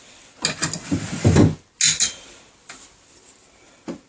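Wooden knocks and clunks, loudest about one and a half seconds in, then two sharp clicks just after two seconds and a faint tap near the end, as the fall-front flap of a wooden writing desk is unlatched and lowered onto its pull-out supports.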